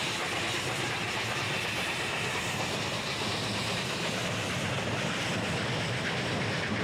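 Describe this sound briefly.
Durango & Silverton narrow-gauge steam train crossing a steel truss bridge, its locomotive and coaches rumbling and clattering over the rails, over the steady rush of river rapids below.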